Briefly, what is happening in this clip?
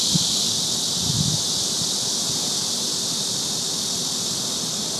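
Insect chorus.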